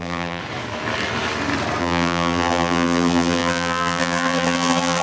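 Formula 1 car's 1.6-litre V6 turbo-hybrid engine accelerating, growing louder as it approaches, its pitch rising steadily. A burst of hiss comes in near the end.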